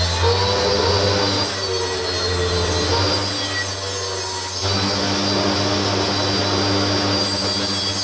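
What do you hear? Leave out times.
A few light clicks and knocks.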